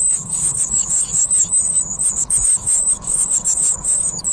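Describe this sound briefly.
Blue tit nestlings begging for food.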